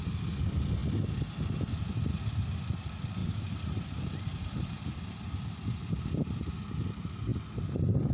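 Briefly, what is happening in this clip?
Heavy earthmoving machine's diesel engine running steadily as it levels coal in a ship's hold.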